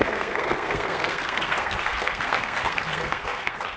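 Audience applauding: many hands clapping together, starting to die away near the end.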